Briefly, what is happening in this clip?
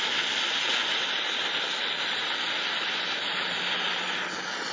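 Weco pyrotechnic fireworks lighter stick burning with a steady hiss.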